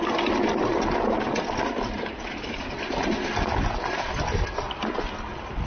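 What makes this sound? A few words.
electric bike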